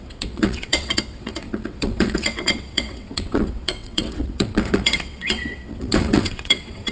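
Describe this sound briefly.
Hand torque wrench tightening the stator-support bolts on a Toyota A340 automatic transmission's front oil pump to 80 inch-pounds: quick, irregular ratchet clicks, with light metallic clinks of the socket and pump housing.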